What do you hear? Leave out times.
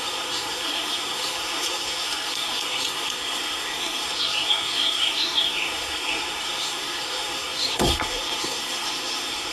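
Outdoor ambience.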